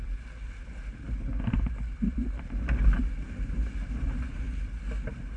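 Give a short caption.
Wind buffeting a boat-mounted camera's microphone as a heavy low rumble, over water rushing and spraying along the hull of a wooden Graduate dinghy sailing fast in strong wind.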